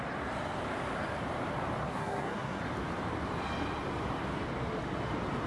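Road traffic on a multi-lane highway: a steady rush of cars passing.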